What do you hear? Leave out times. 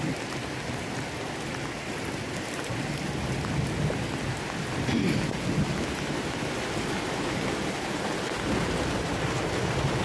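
Steady rain falling, with deep rumbles that swell and fade a few times.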